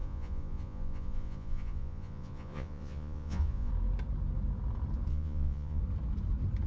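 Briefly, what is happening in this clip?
A car driving, with a steady low rumble of road and engine noise.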